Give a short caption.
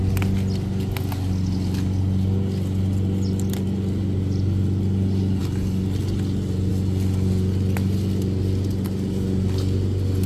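Steady low machine hum at a constant pitch, like an engine or motor running without change. Scattered small snaps and rustles come from chili plant leaves being picked and handled.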